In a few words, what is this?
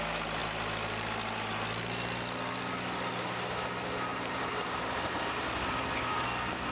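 tractor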